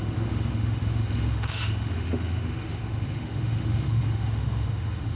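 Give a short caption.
Steady low rumble, with a few short sharp clicks.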